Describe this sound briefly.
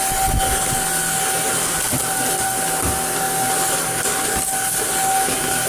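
Greenote GSC50 cordless stick vacuum running steadily with a constant whine and hiss as its floor head is pushed over carpet and a plastic chair mat, with occasional short knocks and clicks.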